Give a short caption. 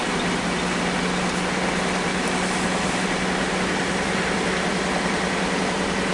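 Toyota Land Cruiser 60 Series driving on a dirt track, heard from inside the cabin.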